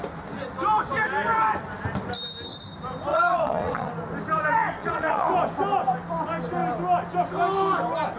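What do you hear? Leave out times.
Players' and spectators' voices shouting and calling across a football pitch.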